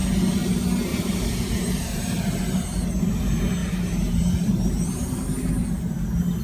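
Lumenier QAV500 quadcopter's motors and propellers buzzing steadily, with a thin high motor whine that slides up and down in pitch and rises about four and a half seconds in.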